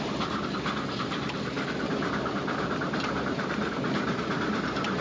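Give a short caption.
Steel gang plow being pulled through soil by a steam traction engine, heard from the plow: steady mechanical running with constant rattling and clatter of the plow frame.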